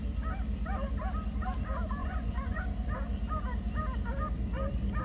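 A pack of hounds baying: many short calls overlapping several times a second, over the steady low rumble of the truck's engine.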